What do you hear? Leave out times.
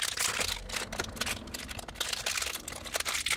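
AA nickel-metal hydride rechargeable batteries being pressed one by one into the plastic battery holder of a Loqed smart lock: a run of sharp clicks.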